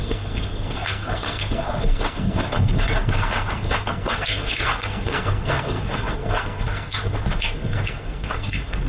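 Close-miked eating by hand: wet chewing and mouth clicks on rice and curry, a dense run of irregular sharp clicks.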